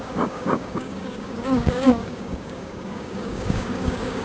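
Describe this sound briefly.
Honey bees buzzing loudly around an open hive, single bees flying close past with their buzz swooping up and down in pitch, among a few light clicks and knocks. The colony is disturbed and defensive: really not happy.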